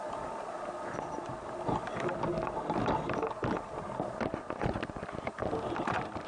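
Handling noise: a rapid, irregular run of sharp clicks and knocks close to the microphone, starting about a second in, over a steady background hum.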